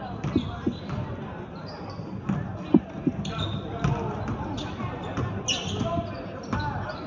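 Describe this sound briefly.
A basketball bouncing on a hardwood gym floor, in irregular knocks, with short high sneaker squeaks as players cut. Under it runs a steady murmur of indistinct crowd voices, echoing in the large gym.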